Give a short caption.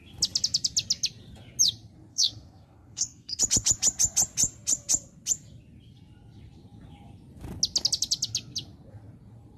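Male black sunbird (kolibri ninja) singing.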